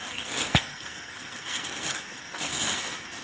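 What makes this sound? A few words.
handling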